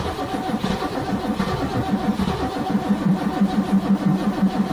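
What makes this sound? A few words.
race car engine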